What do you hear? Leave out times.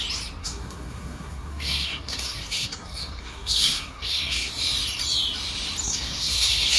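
Small garden songbirds chirping and twittering continuously in a dense, overlapping chatter.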